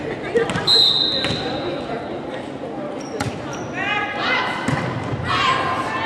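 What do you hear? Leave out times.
Volleyball rally in a gym: several sharp ball hits and thuds ring out in the hall.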